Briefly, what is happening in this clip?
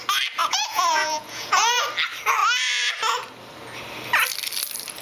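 Twin babies laughing at each other in repeated short, high-pitched bursts of giggles and belly laughs.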